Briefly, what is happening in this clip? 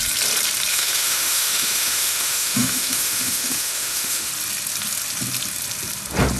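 Sliced onions, garlic and chili frying in hot oil in a cast-iron wok: a steady sizzle as they are stirred with a silicone spatula, with a few dull knocks.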